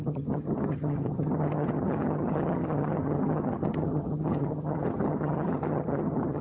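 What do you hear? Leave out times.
Footsteps on a dirt path with rustling of a bundle of cut grass being carried.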